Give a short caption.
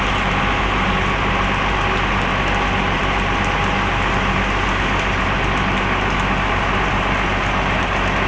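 An engine running steadily at idle, a continuous low hum under a steady rush of noise.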